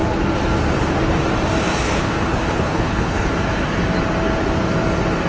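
Jet engines of a taxiing Boeing 787-9 airliner: a steady, even rumble with a faint constant whine running through it.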